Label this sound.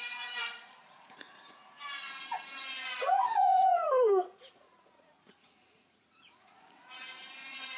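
dog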